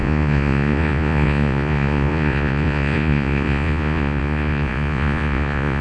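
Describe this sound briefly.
Off-road vehicle engine running steadily as a constant low drone, with wind noise on the microphone.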